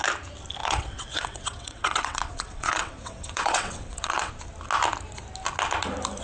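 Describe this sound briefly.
A slate pencil being bitten and chewed close to the microphone.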